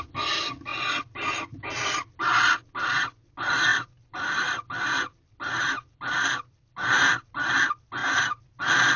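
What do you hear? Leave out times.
Barn owl hissing.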